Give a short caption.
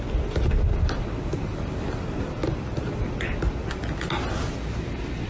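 A few scattered light clicks and taps of a laptop being handled and pressed on.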